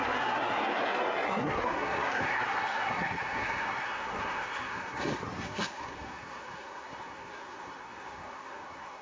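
A car driving past: road noise that swells, is loudest about one and a half seconds in, then fades away over several seconds. Two short clicks come about five and a half seconds in.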